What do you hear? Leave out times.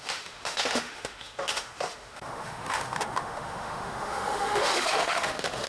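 Skateboard on concrete.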